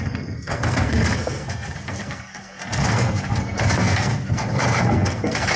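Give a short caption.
Refuse truck's diesel engine running under load as the Geesinknorba Combi-split bin lifters raise, tip and lower two wheelie bins, with repeated clattering knocks of the bins on the lifter.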